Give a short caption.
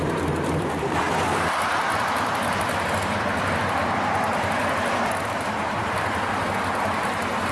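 Hot rods driving past.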